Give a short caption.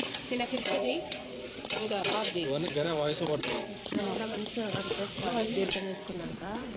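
Mutton curry sizzling as it fries in a large pot, stirred with a metal ladle that clinks and scrapes against the pot many times, with people's voices in the background.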